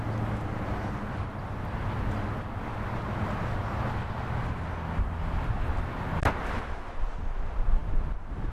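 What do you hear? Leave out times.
Wind blowing on a handheld camera's microphone outdoors.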